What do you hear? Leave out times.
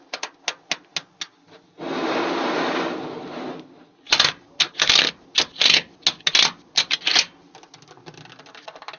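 Small magnetic balls clicking and snapping together as rows of them are set into a flat sheet, in irregular runs of sharp metallic clicks.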